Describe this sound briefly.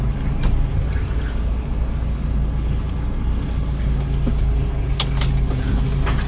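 DAF truck's diesel engine running at low speed, a steady low drone heard from inside the cab as the truck maneuvers slowly.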